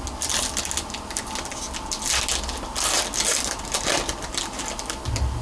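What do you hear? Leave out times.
Foil wrapper of a Panini Prizm basketball card hobby pack being torn open and crinkled by hand. It comes as faint, scattered crackling bursts.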